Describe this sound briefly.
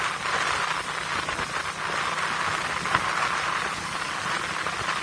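Steady rushing wind and road noise on a riding motorcycle's camera microphone, a hiss with a couple of brief knocks.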